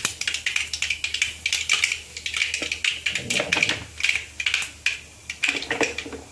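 Mustard seeds popping and crackling in hot coconut oil in a kadai: a fast, irregular run of sharp ticks over a light sizzle.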